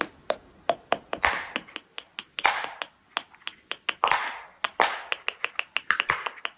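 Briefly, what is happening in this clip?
Round silicone push-pop fidget toy being pressed bubble by bubble.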